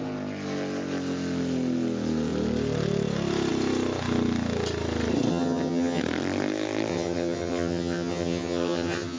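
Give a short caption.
Speedway motorcycle engine running on a dirt track, the drone swelling and fading as the bike comes round and passes, its pitch sweeping up and down with each pass.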